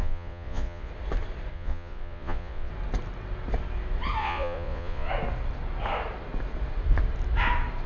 Cuenca, Cuenca, España - #SoundwalkingCuenca 2015-11-27 A soundwalk through the San Antón Quarter, Cuenca, Spain
A soundwalk through the San Antón quarter, Cuenca, Spain.
Luhd binaural microphones -> Sony PCM-D100.